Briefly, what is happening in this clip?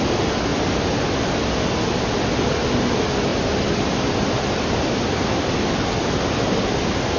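Steady rushing of flowing river water.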